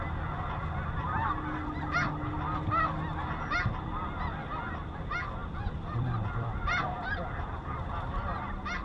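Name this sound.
snow goose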